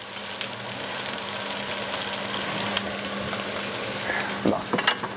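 Meatballs sizzling in butter in a frying pan, a steady hiss that grows a little louder, with a few sharp clicks of tongs against the pan.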